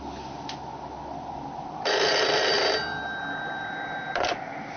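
An old corded desk telephone's bell rings once for about a second and rings out, then a short clatter as the handset is lifted off its cradle.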